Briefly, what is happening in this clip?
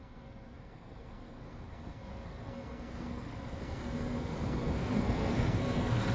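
Freight train passing through a station without stopping.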